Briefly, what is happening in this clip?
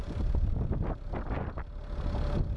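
2002 Freightliner FL60 boom truck's diesel engine idling steadily, heard close up at the open engine bay.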